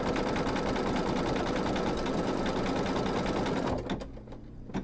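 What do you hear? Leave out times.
Computerised embroidery machine stitching free-standing lace.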